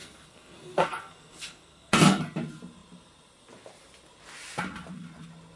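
A few sharp clatters and scrapes as the gas tandoor's metal lid and a baked roti are handled, the loudest about two seconds in.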